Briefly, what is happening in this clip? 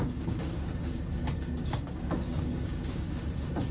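Fishing boat's engine running with a steady low drone, over many irregular sharp thuds and slaps of skipjack tuna being flung off pole-and-line hooks onto the wooden deck and flapping there.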